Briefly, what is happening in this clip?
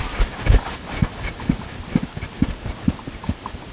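A cloth wiping marker off a glass lightboard.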